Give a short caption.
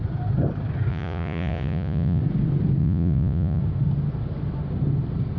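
Motorcycle engine running steadily at low speed with wind rumble on the onboard camera's microphone, amid city street traffic.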